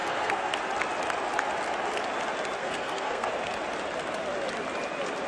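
A football stadium crowd clapping: a dense patter of applause from thousands of fans, with scattered voices, as a chant dies away at the start. A few sharper claps stand out near the start, close by.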